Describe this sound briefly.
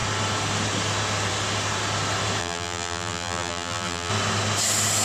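Volvo semi-tractor's diesel engine running steadily.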